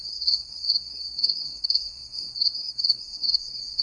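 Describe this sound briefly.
Crickets chirping in a steady, even rhythm at night.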